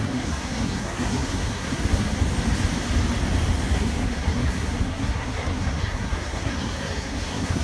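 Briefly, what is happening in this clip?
Double-stack intermodal container train rolling steadily past: a continuous low rumble of steel wheels on the rails, with no let-up.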